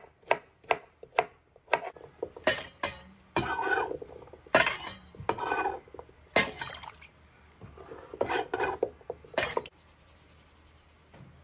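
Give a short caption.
Kitchen knife cutting peeled green bananas into chunks on a granite countertop: a few separate cuts.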